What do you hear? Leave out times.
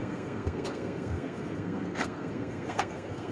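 Electric clothes iron pushed back and forth over damp cloth: a steady rushing scrape with a few light knocks as the iron is shifted and set down.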